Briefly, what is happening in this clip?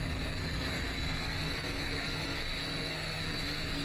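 A 10-inch FPV drone's motors and propellers running steadily in flight: a continuous high whine over hiss, with a lower hum that comes and goes.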